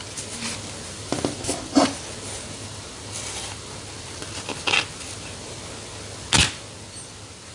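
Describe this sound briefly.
Small handwork on a leather wallet: scattered scrapes, rustles and light clicks of a pointed metal tool and fingers working at the prongs of a metal magnetic snap clasp.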